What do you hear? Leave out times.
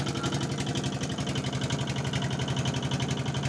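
A boat's engine running steadily underway, a constant low drone that does not change in speed.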